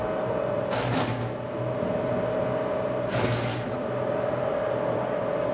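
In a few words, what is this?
food dicer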